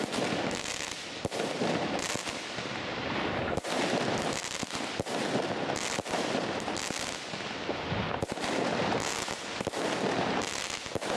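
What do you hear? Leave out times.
A 10-shot consumer firework cake firing.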